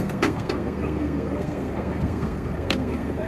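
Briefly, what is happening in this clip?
Cable car being pushed around by hand on a wooden turntable: a steady low rumble broken by several sharp clanks and knocks.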